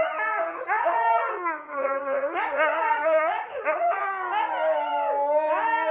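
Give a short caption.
Husky howling and woo-ing in a long unbroken run of wavering, talk-like howls that rise and fall in pitch.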